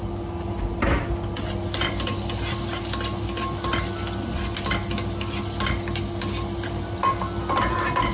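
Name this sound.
frying garlic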